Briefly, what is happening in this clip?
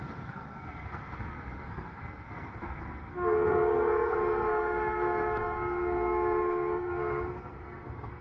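Diesel locomotive horn sounding a short multi-tone blast as the train approaches.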